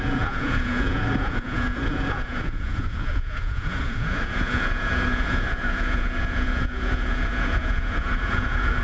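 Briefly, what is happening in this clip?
A motorboat engine idling low.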